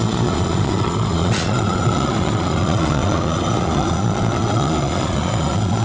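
GrillBlazer Su-VGun propane searing torch burning with a steady roar as its flame crisps pork belly skin into crackling, with one short tick about one and a half seconds in.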